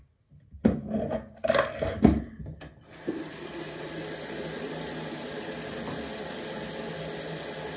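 A few loud clattering knocks of things being handled, then water starts running steadily about two and a half seconds in and keeps going evenly.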